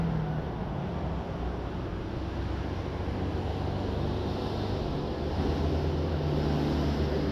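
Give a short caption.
Motorcycle engine running under way, its pitch climbing and shifting with the throttle, over a steady rush of wind and road noise.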